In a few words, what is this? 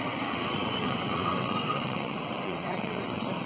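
honeybees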